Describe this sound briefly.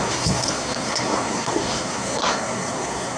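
Two cats play-fighting: scattered scuffles and sharp thumps of paws and bodies.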